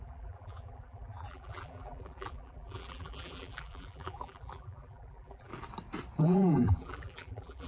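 A man chewing toasted crickets with soft, irregular crunches. About six and a half seconds in he gives one short, loud vocal sound, rising then falling in pitch.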